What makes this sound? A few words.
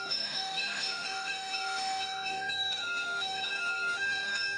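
passenger train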